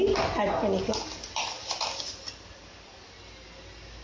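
A metal ladle clinking against the side of a metal cooking pot as the dal is stirred: a handful of short knocks over about a second and a half.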